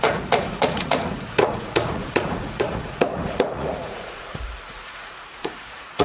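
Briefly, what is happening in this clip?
Hammer driving nails into chainsaw-milled live-edge wooden siding boards.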